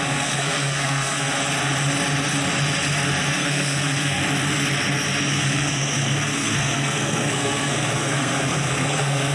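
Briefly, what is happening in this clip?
The two Allison T56 turboprops of a Grumman E-2C Hawkeye running steadily on the ground with chocks in, a low propeller drone under a steady high turbine whine.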